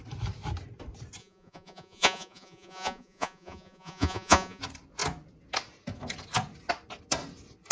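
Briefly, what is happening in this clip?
Scattered knocks and clicks from hands handling a newly installed over-the-range microwave and its parts, plugging in its power cord and fitting the turntable roller ring.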